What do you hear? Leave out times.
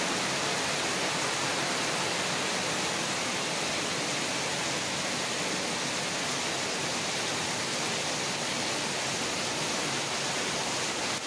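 Heavy rain pouring down, a loud, steady, even hiss.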